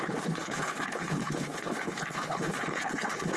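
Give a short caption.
Steady underwater crackling and clicking from small rocks rolled across the sea floor by the current and tide. It is a dense, unbroken patter of tiny clicks with no low rumble under it.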